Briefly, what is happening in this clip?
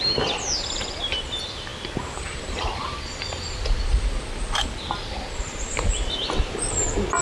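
Scattered knocks and scrapes of a utensil in a cooking pot as ground tomato paste is added to fried onions and stirred. Birds chirp throughout in the background.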